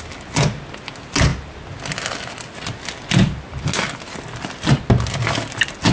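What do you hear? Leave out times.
Crunchy slime with beads mixed in, squeezed, kneaded and poked by hand.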